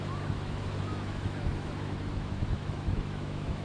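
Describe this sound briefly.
Beach ambience dominated by a steady low mechanical hum, with wind buffeting the microphone, surf, and faint voices.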